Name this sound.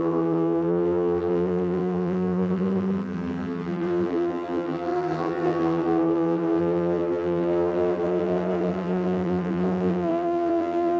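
car engine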